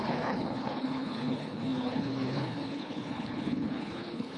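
Several BriSCA Formula 1 stock cars' V8 engines running round the oval, several pitches rising and falling over one another as the cars lap.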